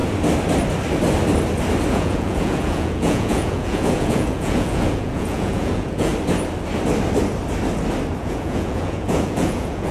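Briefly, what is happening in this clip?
New York City subway trains running over a steel bridge, their wheels clattering over the rail joints with a heavy rumble.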